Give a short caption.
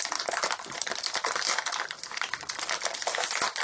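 Silver foil wrapper crinkling and crackling as it is unwrapped by hand, with a few short pauses.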